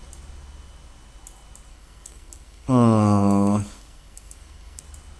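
Scattered faint clicks of a computer mouse. About two and a half seconds in, a man's voice holds one low, steady wordless hum for about a second.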